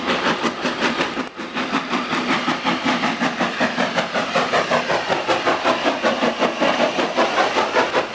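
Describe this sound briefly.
Steam locomotive and its coaches running into a station.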